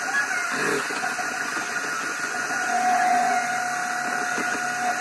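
Electric hand mixer running steadily, its beaters whisking in a container, a constant motor whine over a noisy hum.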